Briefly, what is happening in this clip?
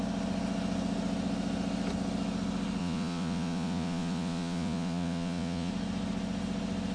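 An engine idling steadily, an even low hum that holds the same pitch throughout.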